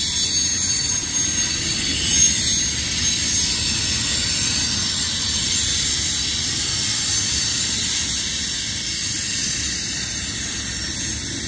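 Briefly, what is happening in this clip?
CSX freight train of covered hopper cars rolling past, its steel wheels screeching on the rails in several high, steady tones over a constant low rumble of wheels on track.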